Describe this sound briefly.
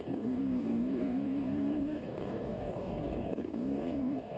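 Yamaha YZ250 two-stroke single-cylinder motocross engine, heard close up while riding, revving up and dropping back over and over as the rider accelerates, shifts and backs off around a dirt track.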